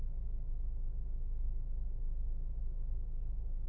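Steady low rumble in the cabin of a 2023 Honda CR-V, its 1.5-litre turbocharged four-cylinder engine idling while the car is parked.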